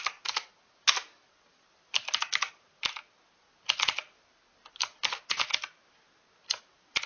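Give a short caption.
Typing on a mechanical keyboard.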